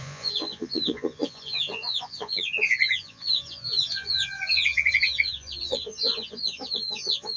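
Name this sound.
rooster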